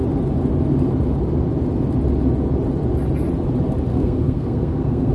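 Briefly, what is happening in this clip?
Steady low rumble of tyres and engine heard inside the cabin of a tenth-generation Honda Civic cruising at highway speed.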